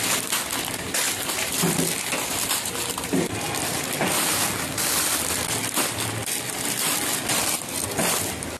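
Supermarket background din with frequent clattering and crinkling, as goods and packaging are handled while shopping.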